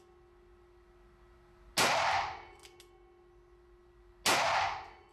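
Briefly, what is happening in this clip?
Five shots from a Ruger LCRx five-shot .38 Special +P snub-nose revolver, emptying the cylinder.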